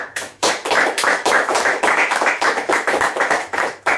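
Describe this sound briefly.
A small group applauding.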